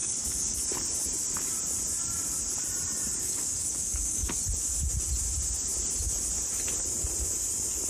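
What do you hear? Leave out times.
A steady, high-pitched chorus of insects buzzing without a break.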